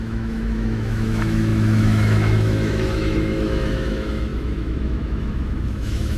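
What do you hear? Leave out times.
A motor vehicle's engine running close by.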